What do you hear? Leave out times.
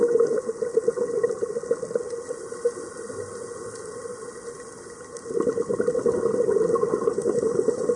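Underwater sound of a scuba diver's regulator exhaust bubbles, heard through the camera housing as a steady bubbling hiss.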